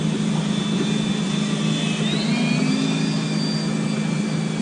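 Brushless electric outrunner motor (Propdrive 2830-1000) spinning a 10x4.5 propeller on an RC model Sopwith Camel in flight: a steady drone with a high whine that rises in pitch about two seconds in.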